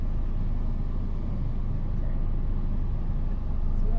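Steady low rumble of a passenger van heard from inside the cabin.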